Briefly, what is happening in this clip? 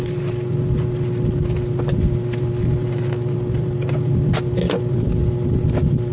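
A woven polypropylene rice sack rustling and crackling as it is handled and folded, with sharp ticks now and then, over a steady low mechanical hum.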